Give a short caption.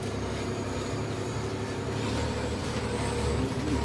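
A Sisu off-road truck's engine runs steadily under load as the truck crawls over rough ground. Its pitch wavers slightly, and a thin high whine sits above it.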